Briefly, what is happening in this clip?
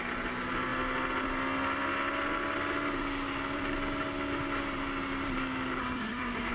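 Yamaha sport bike engine running at steady revs under way, heard onboard with the rush of wind. Its pitch sinks slowly over the run.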